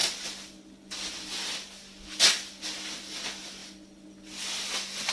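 Thin plastic bags of dry pasta rustling and crinkling as they are handled, with a few sharper crackles, over a steady low hum.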